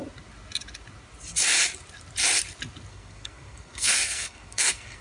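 Aerosol contact cleaner hissing out through an extension straw into a rotary dial encoder to degrease and clean its contacts. Four short sprays, starting about a second in; the first and third are longer.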